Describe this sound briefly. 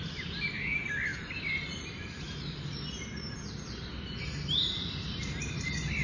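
Small birds chirping and singing, with rapid trills and quick rising and falling calls repeating throughout, over a steady low hum.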